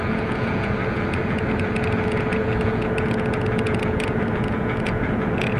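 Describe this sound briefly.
Class 750 'brejlovec' diesel-electric locomotive under way, heard from its cab: the V12 diesel engine gives a steady drone with wheel-on-rail clicks running through it and a few sharper knocks.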